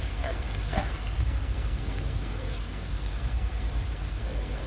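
Outdoor forest ambience: a short, high chirp that dips and rises repeats about every one and a half seconds over a steady low rumble, with a few faint clicks or rustles within the first second.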